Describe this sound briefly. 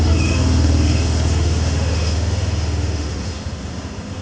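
A cash deposit machine gives short, even beeps as account-number digits are tapped on its touchscreen keypad.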